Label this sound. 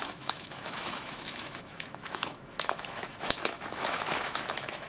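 snack bag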